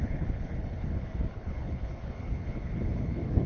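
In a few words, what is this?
vehicle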